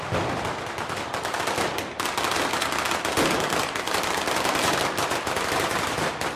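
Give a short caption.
A batteria, a long chain of ground firecrackers, going off in a continuous rapid string of loud bangs.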